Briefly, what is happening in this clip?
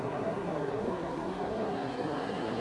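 Small surf waves washing in over a shallow sandy beach.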